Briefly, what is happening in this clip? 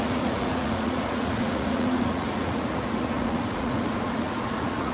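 N700-series Shinkansen rolling slowly alongside the platform as it pulls in to stop.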